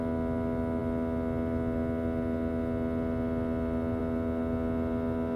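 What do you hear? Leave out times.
Steady, loud engine drone of an airliner heard inside the cabin: an unchanging hum over a low rumble.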